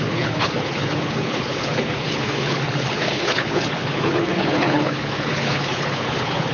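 Boat's motor running steadily, with wind and water noise over it and a few light knocks.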